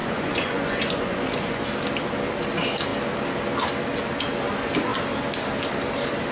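Chewing and crunching of crispy fried crappie fish, with many short sharp crackles scattered through, over the steady hum of a fan.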